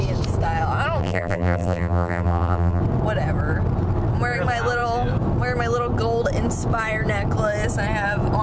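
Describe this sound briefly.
Steady road and engine rumble inside a moving car's cabin, with voices talking over it.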